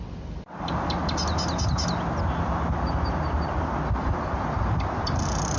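Small birds chirping in quick short calls, clustered about half a second in and again near the end, over a steady rushing outdoor noise.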